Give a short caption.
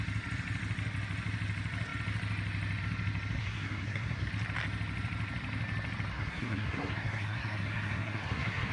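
Escort motorcycles and cars driving past one after another over a steady engine hum. Four pass-bys swell and fade.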